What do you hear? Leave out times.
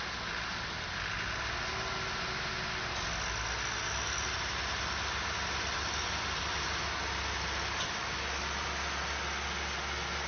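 Diesel engines of two Massey Ferguson tractors working hard under load.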